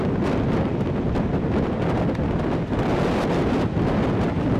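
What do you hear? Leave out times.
Strong wind buffeting the microphone: a loud, continuous low rumble that swells with the gusts, with crackles as they hit.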